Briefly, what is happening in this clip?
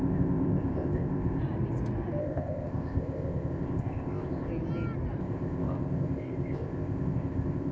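Steady cabin noise of an airliner in flight: an even roar of engines and rushing air over a low hum, unchanging throughout, with faint voices in the background.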